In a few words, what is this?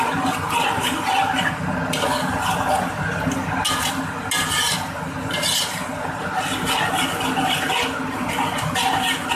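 stirring wok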